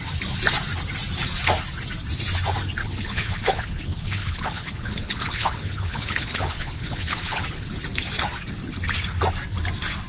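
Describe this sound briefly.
Water splashing and trickling in many small, irregular drips and plops, over a steady low rumble.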